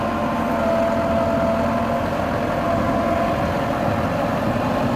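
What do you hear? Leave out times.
Massey Ferguson 385 tractor's four-cylinder diesel engine running steadily while it powers a rear-mounted backhoe digging and loading sand, with a thin steady whine over the engine sound.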